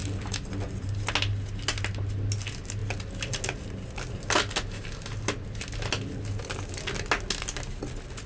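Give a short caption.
Blocks of Nexo gym chalk being crushed and crumbled by hand: a continuous dry crunching, broken by loud sharp snaps at irregular moments as pieces break.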